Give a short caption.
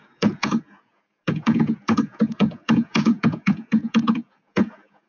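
Typing on a computer keyboard.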